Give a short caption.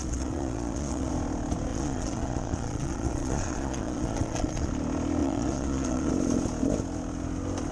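Beta Xtrainer two-stroke trail bike engine running as it is ridden.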